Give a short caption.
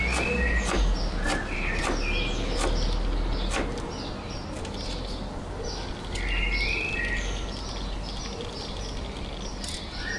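Small birds chirping and calling over and over, in short high notes and quick two-tone phrases.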